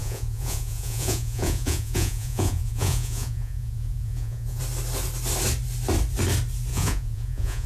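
Short scratchy rustles and taps in two brief clusters, over a steady low electrical hum.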